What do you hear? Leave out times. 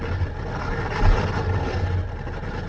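Kawasaki motorcycle engine running under way along a road, heard from a helmet-mounted microphone, with heavy, uneven wind rumble over it.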